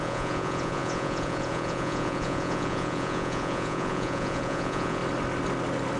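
Safari vehicle's engine running steadily at idle, an even hum.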